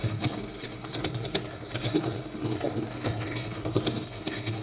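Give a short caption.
Electric sewing machine running steadily, its needle stitching a decorative stitch through quilt fabric in a fast, even run of strokes.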